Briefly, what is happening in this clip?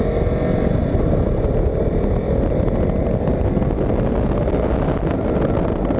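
KTM RC 200's single-cylinder engine running under way, its pitch slowly rising and falling with the throttle, under a heavy rush of wind on the on-bike camera.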